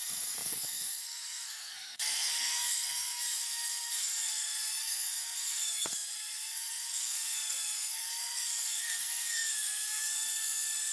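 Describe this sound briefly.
Electric plunge router running at high speed and cutting hardwood: a high whine that sags and recovers in pitch as the bit bites into the wood, with chips spraying off the cut.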